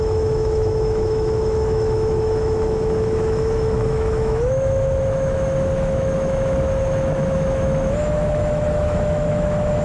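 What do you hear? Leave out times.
Electric ducted fan of an FMS Futura 80 mm 6S RC jet whining at a steady high pitch over a loud rush of wind noise.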